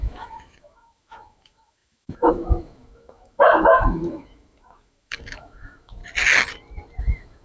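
A dog barking in a few short separate bursts, the loudest about three and a half seconds in.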